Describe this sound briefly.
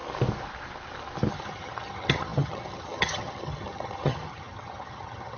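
Wooden spatula stir-frying bitter flowers and pork in a wok.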